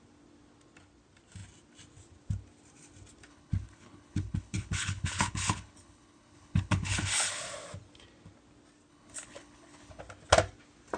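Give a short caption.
Plastic case parts and circuit board of a handheld elevator service tool being handled and fitted together on a rubbery work mat: scattered clicks and knocks.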